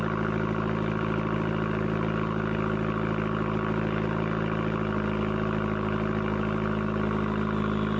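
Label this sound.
car exhaust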